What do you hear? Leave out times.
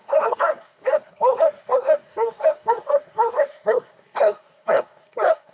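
Spitz-type hunting dogs bay-barking at wild boars.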